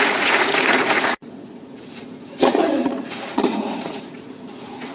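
Crowd applauding, cut off abruptly about one and a half seconds in. Then two sharp tennis racket strikes on the ball about a second apart, each with a short ringing echo.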